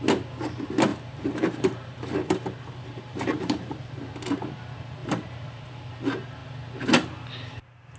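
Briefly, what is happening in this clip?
Plastic wrestling action figures being handled and knocked against each other and a toy ring.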